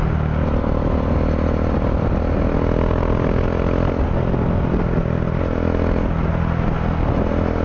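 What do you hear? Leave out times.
Bajaj Dominar 400's single-cylinder engine running steadily at highway cruising speed, about 85 km/h, through an Akrapovic slip-on muffler with the catalytic converter replaced by a resonator.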